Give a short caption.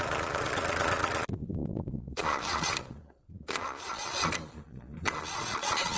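Diesel tractor engine running steadily with a fast, even beat.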